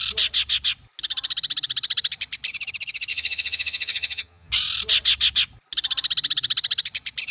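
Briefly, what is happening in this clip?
Songbird singing harsh, rapid bursts of rattling, buzzing notes, the rough 'tembakan' phrases of an Indonesian masteran recording, with short upward whistles between bursts.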